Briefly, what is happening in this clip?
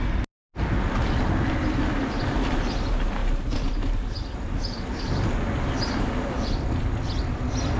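Wind rushing over the microphone of a camera on a moving e-bike, with tyre noise from the paved lane.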